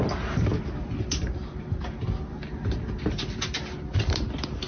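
Handling noise at the recording device: soft rustles and scattered ticks, with dull thumps about half a second in and just after four seconds and a sharp click in between.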